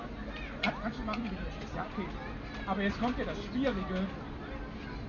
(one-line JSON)
{"title": "Löhrrondell, Magician, Koblenz, Deutschland - Löhrrondell 11, Magician", "date": "2017-05-20 11:56:00", "description": "Binaural recording of the square. Elenvth of several recordings to describe the square acoustically. At the children's day the square was full of entertainment for children, beyond others a magician whose show is audible. There is one omission since the children were too loud...", "latitude": "50.36", "longitude": "7.59", "altitude": "79", "timezone": "Europe/Berlin"}